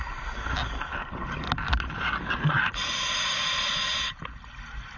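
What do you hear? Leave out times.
Scuba diver breathing through a regulator underwater: an inhale hiss.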